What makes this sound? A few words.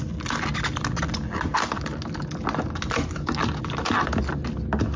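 snack wrapper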